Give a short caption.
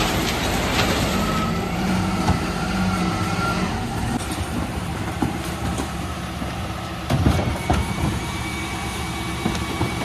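Dennis Elite 6 refuse truck running steadily at the kerb while its Terberg bin lifter raises and tips a blue wheelie bin of plastics, cans and glass into the hopper.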